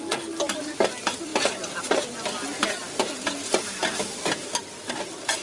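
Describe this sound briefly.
Instant noodles and vegetables sizzling on a large flat metal pan as a metal spatula scrapes and clacks against it in quick, uneven strokes.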